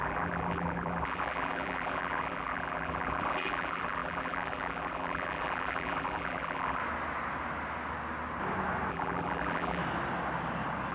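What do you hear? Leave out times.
Road traffic noise on a busy city street, cars driving past in a steady hum.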